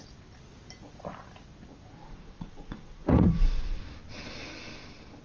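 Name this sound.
drinking glass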